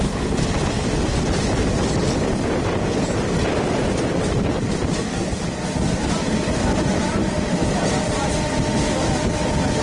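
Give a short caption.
A DEMU train running at speed, heard from inside the coach: a steady, loud rumble of wheels on the rails.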